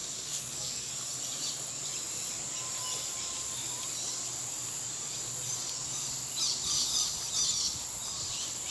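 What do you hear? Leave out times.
Steady high-pitched drone of insects.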